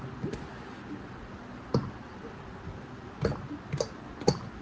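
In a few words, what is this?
can and pot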